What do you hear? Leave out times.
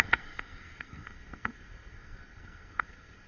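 Skis sliding over packed, groomed snow on a downhill run: a soft steady swish.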